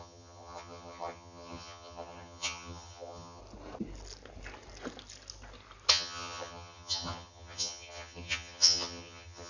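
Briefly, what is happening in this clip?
People chewing and eating rice and stew by hand: soft wet mouth smacks and many small clicks.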